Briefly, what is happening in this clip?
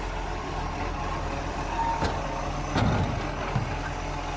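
Side-loading garbage truck collecting wheelie bins: the diesel engine runs steadily while the hydraulic arm lifts and tips bins, with several clunks and bangs as bins are emptied.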